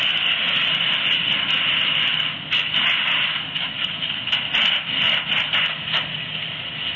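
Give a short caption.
Engine noise running steadily, with a high whine that holds one pitch and scattered sharp crackles and clicks throughout.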